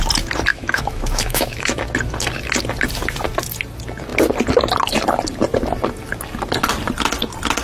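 Close-up eating sounds: irregular crunchy bites and chewing, with a louder crunch about halfway through.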